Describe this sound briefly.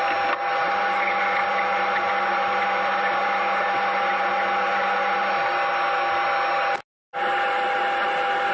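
Wood lathe running with a steady whine and hiss while the spinning beech vase is sanded.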